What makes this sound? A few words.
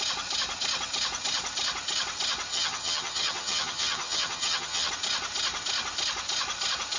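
generator engine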